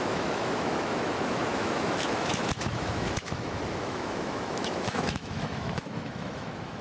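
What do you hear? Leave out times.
Fireworks display: many sharp bangs of bursting aerial shells over a steady rushing noise.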